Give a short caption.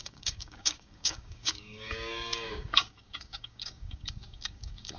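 A calf sucking at a nipple feeding bottle, with a run of sharp wet smacks and clicks.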